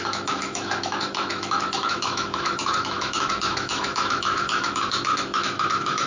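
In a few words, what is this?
spoon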